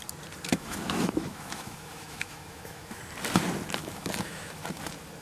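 Gloved hands digging and rummaging through loose potting soil in a plastic wheelbarrow while sifting out Yukon Gold potatoes: an uneven gritty rustle with scattered crunches, the loudest about half a second in and about three seconds in.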